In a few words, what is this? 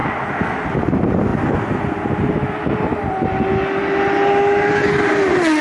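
motorcycle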